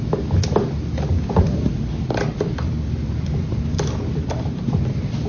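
Light, irregular metal clicks and ticks of a T-handle hex key turning the top air-port plugs out of a Kinetrol vane actuator.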